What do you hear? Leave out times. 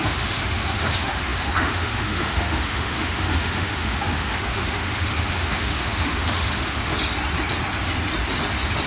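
Floodwater rushing fast over stones and gravel, a loud, steady churning of water with a deep low rumble.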